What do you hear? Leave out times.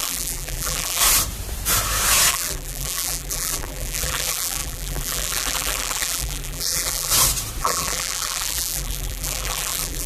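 Wide natural-bristle paint brush sweeping dust and grit across a wooden stair tread.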